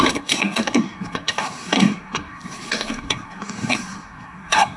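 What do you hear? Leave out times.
Wrench clicking and clinking on the upper shock-absorber nut of a C5 Corvette's front suspension: irregular metal-on-metal clicks as the nut is turned a short swing at a time, with little room to spin the wrench.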